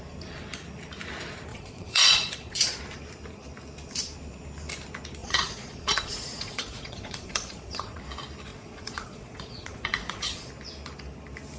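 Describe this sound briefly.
Sparse small clicks and taps from a small knife cutting fruit and a baby monkey eating and handling fruit slices by a ceramic plate.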